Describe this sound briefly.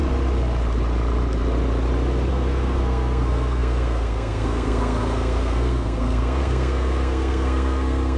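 Motorcycle engine running steadily while the bike rides through a river crossing.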